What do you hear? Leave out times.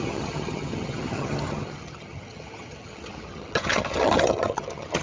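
Water sloshing.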